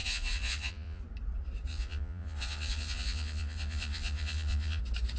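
A knife scraping a magnesium rod in quick, even strokes, several a second, shaving magnesium off onto tinder for a fire. The scraping breaks off briefly about a second in and again around two seconds in.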